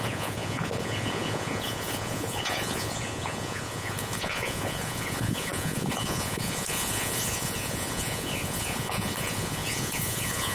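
Scattered light clicks and knocks, then two ringing metal clinks near the end: metal tongs striking a cast-iron Dutch oven lid while clearing hot coals from it.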